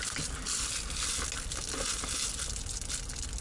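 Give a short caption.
Paper food wrapper crinkling and tearing in quick irregular crackles as a takeout burger is unwrapped by hand.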